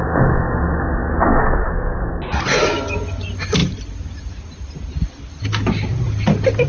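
Rubber bands snapping onto a watermelon: a few separate sharp snaps, several seconds apart, the loudest about three and a half seconds in.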